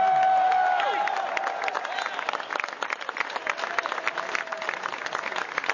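Audience applauding, a dense patter of many hands clapping, with one long held shout of approval from a single voice in the first second or so.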